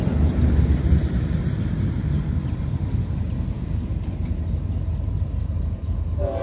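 Steady low rumble, then near the end an approaching train's horn starts sounding a steady chord of several notes.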